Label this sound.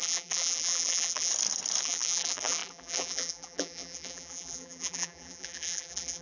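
candy wrapper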